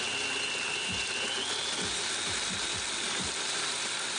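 Vitamix countertop blender motor running at speed, churning a thick mixture in its jar: a steady loud whir with a high whine that climbs in pitch about one and a half seconds in as the speed goes up.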